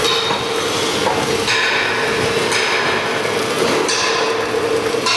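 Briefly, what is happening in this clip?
H-beam welding line running: a steady machine hum under a dense crackling hiss.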